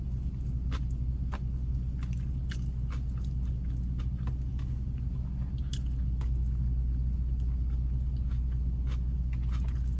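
A person chewing food close to the microphone, with scattered short crunchy clicks, over a steady low hum.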